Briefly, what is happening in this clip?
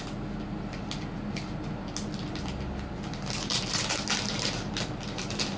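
Handmade bead jewellery being handled.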